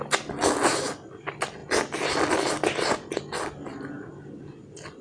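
A person slurping Maggi curry instant noodles in long noisy draws, one about a second in and a longer one from about two to three seconds in, with wet chewing clicks between and after them.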